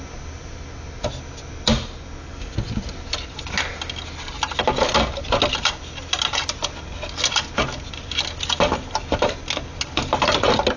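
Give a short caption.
Hands fitting plastic and metal parts inside a rackmount server chassis.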